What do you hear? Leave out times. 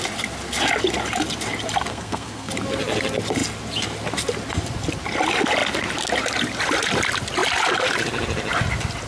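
Water splashing and sloshing in a stock-tank water trough as a dog climbs in and paws around in it, in several irregular bursts with quieter spells between.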